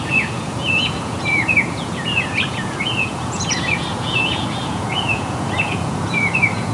Backyard sounds on a spring evening. A lot of birds can be heard as well as some aircraft, passing cars, and the neighbor kid on a trampoline.
Minnesota, United States